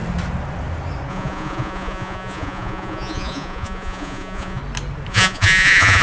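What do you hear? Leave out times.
An electric screwdriver runs in short bursts, backing screws out of a laptop's base and hinge area, with clicks of small parts and tools being handled.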